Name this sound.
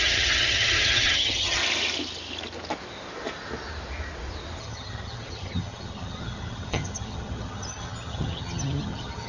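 watering can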